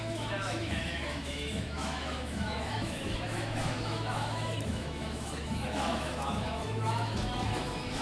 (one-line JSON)
{"title": "Boone, NC, USA - sense of place: coffee shop", "date": "2016-10-09", "latitude": "36.22", "longitude": "-81.68", "altitude": "985", "timezone": "America/New_York"}